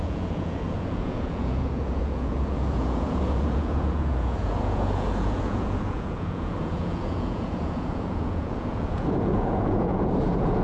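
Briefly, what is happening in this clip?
Road traffic.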